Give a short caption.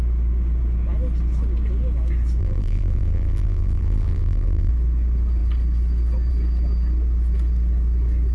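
Cabin sound of an EMU3000 electric multiple unit running and slowing into a station: a steady low rumble from the running gear.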